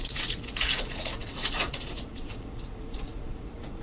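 A foil trading-card pack wrapper crinkling and tearing as it is opened, in a few sharp rustles during the first two seconds, then only light handling.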